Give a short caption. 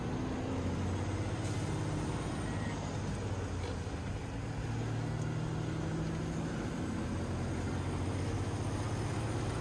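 Semi truck's diesel engine heard from inside the cab, its pitch climbing and dropping again and again as the driver shifts through the gears, over steady road noise.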